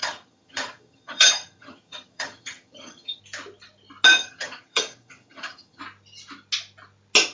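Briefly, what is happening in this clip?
Metal spoon clinking against a bowl while tossing a noodle salad: irregular sharp clinks.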